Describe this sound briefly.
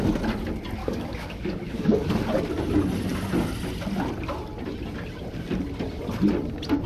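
Water lapping and splashing against the hull of a small aluminium fishing boat, an uneven run of small slaps.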